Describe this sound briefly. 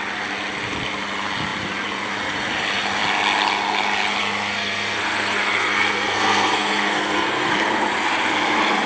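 Helicopter hovering low over the water: a steady rotor drone with a constant high turbine whine.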